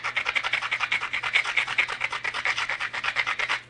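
Abrader rubbed quickly back and forth along the edge of a flint piece, grinding down the striking platform: an even scraping of about a dozen strokes a second that stops just before the end.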